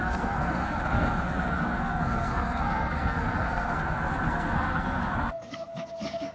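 A heavy vehicle running loudly and steadily, cut off abruptly about five and a half seconds in by a quieter scene that carries a faint steady tone.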